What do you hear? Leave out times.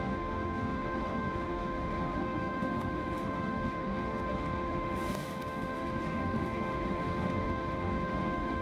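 Cruise ferry Silja Symphony's engines and ventilation machinery running in a steady drone: a low rumble with several steady whining tones on top.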